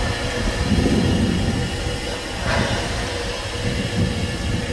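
Narrow-gauge steam locomotive moving slowly, giving a low, steady rumble and a brief burst of noise a little under three seconds in.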